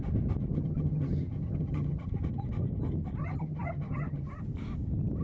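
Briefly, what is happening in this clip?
English setters whining and yipping in excitement while held on the lead, eager to be released, with several short high whines in two clusters over a steady low rumble.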